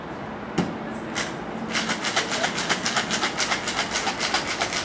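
Boston shaker (metal tin capped over a mixing glass) full of ice and liquid: a sharp knock about a second in as the tin is seated on the glass to seal it, then the ice rattling back and forth in fast, even strokes as it is shaken hard from about two seconds in.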